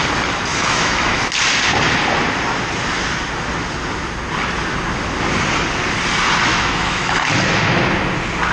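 Ice hockey play in a large indoor rink: a steady wash of skates on the ice, with two sharp bangs that echo around the arena, one about a second in and another about six seconds later.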